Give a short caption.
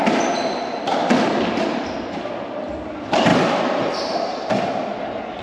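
Racquetball rally in an enclosed court: the ball is struck by racquets and smacks off the walls in a run of sharp, echoing hits, with short high squeaks from shoes on the wooden floor.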